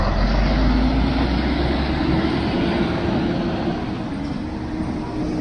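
Diesel engine of a double-decker intercity coach pulling away with a deep rumble, loudest in the first seconds, then fading as the coach moves off.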